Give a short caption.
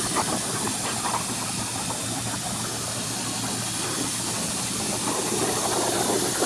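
CNC plasma torch cutting steel plate: the arc and its cutting air make a continuous loud hiss, with a faint steady hum beneath.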